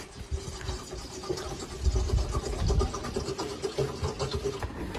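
Rain falling on the tree leaves overhead: many small irregular drop ticks over a soft hiss, with a few low thuds.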